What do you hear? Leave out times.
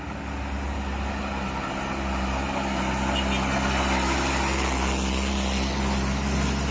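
Heavy loaded truck's diesel engine pulling up a hill, growing louder as it comes closer.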